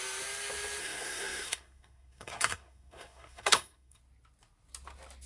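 Cordless drill-driver backing a screw out of a plastic computer cover, its motor running with a steady whine for about two seconds. Several sharp plastic clicks and snaps follow, one louder than the rest, as the clip-on rear cover is prised loose.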